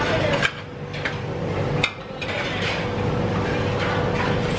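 Restaurant clatter: a few sharp clinks and knocks of plates and chopsticks over a steady din and a low hum.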